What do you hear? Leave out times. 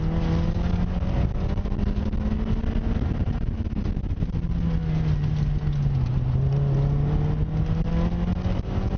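Car engine heard from the open cockpit during an autocross run, its revs rising and falling over and over as the car accelerates and slows through the cones, with steady wind and road rumble underneath.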